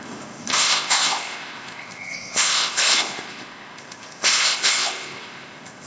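Pneumatic cylinder on a wire ring-forming machine cycling and venting air: pairs of sharp hisses about half a second apart, three pairs, one about every two seconds, over steady machine noise.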